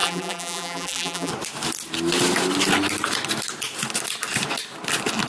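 Plastic jacket of a 5.25-inch floppy disk being pulled apart at its seams by hand: irregular crackling clicks and snaps as the bonded edges separate.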